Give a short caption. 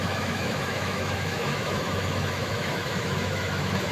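Engine of a compact crawler corn combine harvester running steadily as it cuts and threshes maize: a low steady hum under a broad rush of machine noise.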